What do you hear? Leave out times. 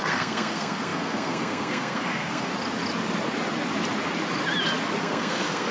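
Steady outdoor background noise with a few faint, short high chirps.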